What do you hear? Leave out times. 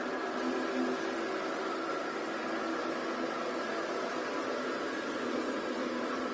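Single-disc rotary floor machine scrubbing a carpet, its electric motor running with a steady hum.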